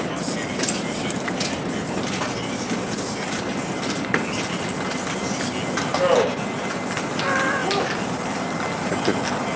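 Steady rumbling noise of a moving vehicle, with faint voices now and then.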